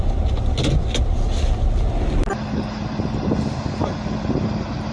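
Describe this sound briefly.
Car cabin noise while driving on a snow-covered road: a loud, steady low rumble of engine and tyres.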